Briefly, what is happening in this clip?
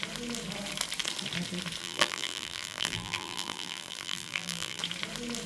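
Food frying in hot oil: a steady crackling sizzle dotted with many small pops.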